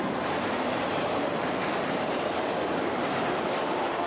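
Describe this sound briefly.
Diesel freight train led by GE Dash 9-44CW locomotives sounding its air horn in a series of long blasts for a grade crossing.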